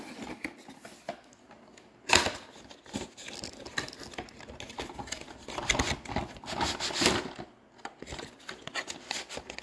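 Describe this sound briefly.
Hot Wheels blister-card packages and cardboard being handled: irregular rustling, crinkling and scraping of card and plastic.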